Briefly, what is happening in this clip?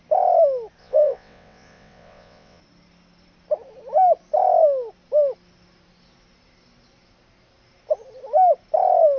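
Spotted dove cooing.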